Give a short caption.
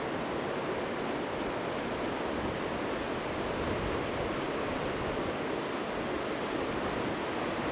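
Ocean surf breaking, heard as a steady, even rush of noise with no single wave standing out.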